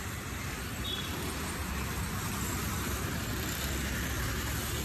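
Steady rumble and hiss of wind and tyre noise on an action camera's microphone while riding a mountain bike, growing slightly louder.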